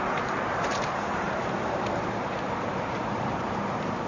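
Steady, faint outdoor background noise: an even hiss with no distinct events.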